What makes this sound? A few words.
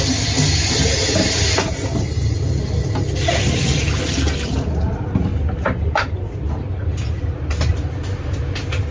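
water tap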